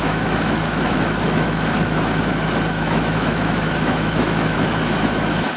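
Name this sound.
outboard motor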